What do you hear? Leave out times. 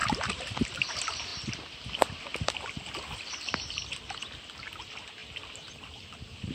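Small waves lapping against the rocks at the lake's edge, with scattered clicks and trickles of water.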